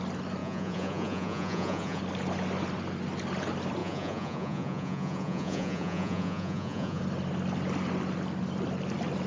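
Steady wash of moving water with a constant low hum underneath.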